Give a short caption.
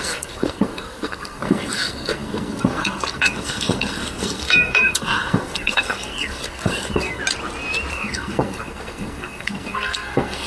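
Close-up eating sounds: chopsticks clicking against a porcelain rice bowl, with chewing of rice and chicken giblets.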